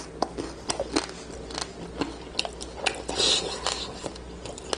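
Close-up chewing of a crispy pan-fried chicken drumstick coated in a thin honey garlic sauce: a run of sharp crunches and wet mouth clicks, with a longer hiss about three seconds in.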